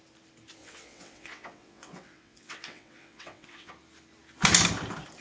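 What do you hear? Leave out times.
Yamaha RX-King's two-stroke single-cylinder engine being kick-started.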